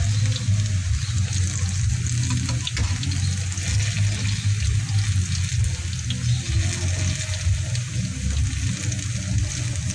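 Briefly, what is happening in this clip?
Saba bananas deep-frying in hot oil in an aluminium wok, a steady crackling sizzle.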